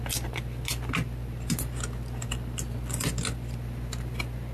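Hands handling small cardstock die-cut pieces on a craft mat: about ten faint, irregular clicks and taps of paper being picked up, peeled and pressed down.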